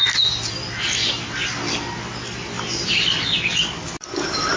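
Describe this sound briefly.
Birds chirping now and then against a low steady hum.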